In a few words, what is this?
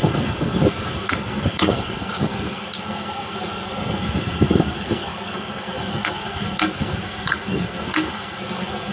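hammer and drift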